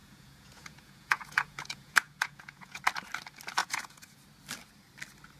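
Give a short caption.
A run of irregular small plastic clicks and taps from the converted Polaroid camera being handled.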